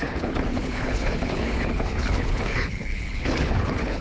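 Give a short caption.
Wind buffeting the camera microphone over mountain bike tyres rolling on a dirt trail, with frequent knocks and rattles from the bike over bumps.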